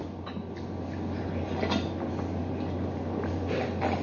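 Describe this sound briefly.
Plastic water bottle picked up and drunk from: a few separate knocks and crinkles of plastic, with swallowing, over a steady low hum.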